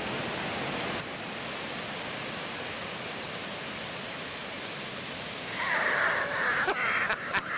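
Ocean surf breaking on a beach, a steady rush of noise. About six seconds in a brief brighter sound joins it, and near the end a quick run of sharp clicks or knocks starts.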